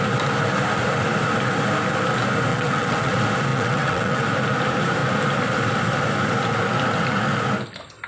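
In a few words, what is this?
frying oil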